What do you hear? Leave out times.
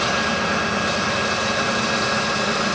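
Metal lathe running at a steady speed, a steady high whine over a low hum, while a strip of abrasive cloth is held against the freshly cut threads on a spinning stainless rifle barrel to polish them.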